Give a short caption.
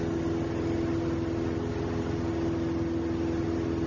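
Single-engine light aircraft's piston engine and propeller running steadily in cruise, heard from inside the cabin as a constant, even drone with airflow noise.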